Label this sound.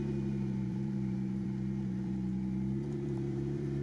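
SUV engine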